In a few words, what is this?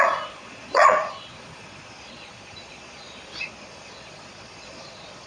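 dog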